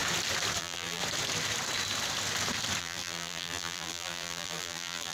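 Steady rain falling on a wet, puddled road, an even hiss dotted with many close drop ticks.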